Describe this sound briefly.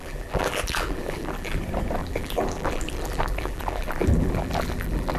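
Eating sounds of mutton curry with puri eaten by hand: chewing, and many short sticky clicks as fingers tear puri and work it through the curry.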